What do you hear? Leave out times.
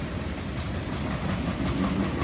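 Freight cars of a passing train rolling on a curve: a steady rumble of wheels on rail.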